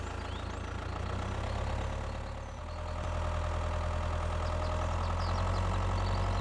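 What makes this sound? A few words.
tractor engine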